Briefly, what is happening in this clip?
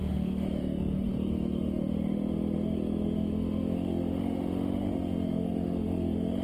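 Dirt bike engine running hard under the rider's throttle, its pitch rising and falling.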